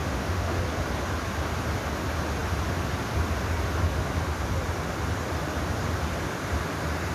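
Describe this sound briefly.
Steady rush of a small waterfall: water cascading down a natural slide of smooth rock slabs and spilling into a pool.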